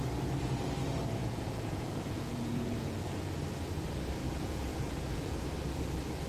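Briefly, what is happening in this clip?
Cabin sound of a 2012 30 ft Gillig Advantage low-floor transit bus under way: steady engine drone with road and running noise.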